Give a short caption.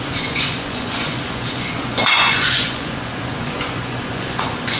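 Hands rubbing a block of gym chalk, heard as short, soft, scratchy strokes.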